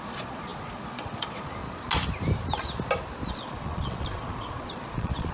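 Steel drywall taping knife spreading and scraping joint compound across a wall patch, with a few sharp clicks, the loudest about one and a half seconds in. Birds chirp faintly in the background.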